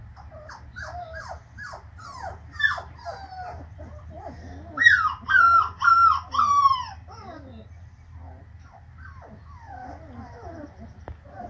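Young puppies whimpering and squealing in a string of short, high, falling cries, with a run of four louder ones about five seconds in.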